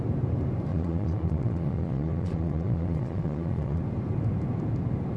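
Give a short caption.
Steady cabin noise inside a Boeing 777-236(ER) in flight: an even, low drone of the engines and the air rushing past the fuselage.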